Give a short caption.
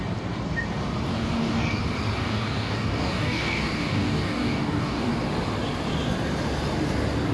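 Road traffic passing on a busy street: cars, motorbikes and three-wheelers going by steadily.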